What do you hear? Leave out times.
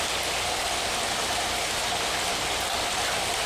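Steady rain: an even hiss with scattered drops ticking here and there.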